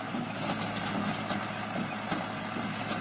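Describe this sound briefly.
Mahindra 575 Yuvo tractor's four-cylinder diesel running steadily under load while pulling a working square baler.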